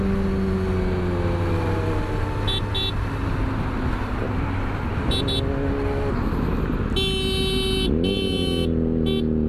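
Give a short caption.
Kawasaki inline-four motorcycle engine running under way in traffic.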